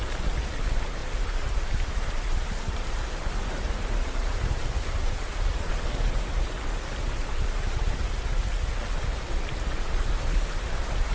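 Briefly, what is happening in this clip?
A waterfall's falling water rushing into a pool: a steady, unbroken noise.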